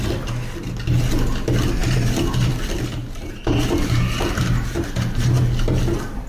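A metal spoon stirring baking soda into water in a plastic jug: faint swishing and scraping, with a few light clicks of the spoon against the jug.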